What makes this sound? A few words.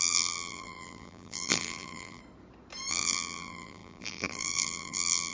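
dog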